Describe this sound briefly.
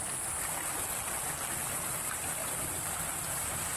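River water rushing and gurgling over rocks in a steady, continuous wash.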